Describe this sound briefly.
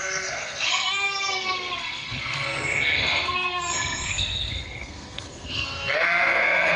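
Zwartbles sheep bleating, call after call, several often overlapping.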